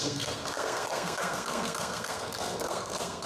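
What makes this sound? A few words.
clapping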